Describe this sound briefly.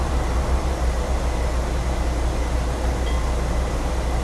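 A man breathing quietly while holding back a cough reflex.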